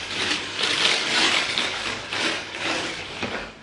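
Gift packaging rustling and crinkling in uneven bursts as a present is unwrapped by hand and a shoe is pulled out.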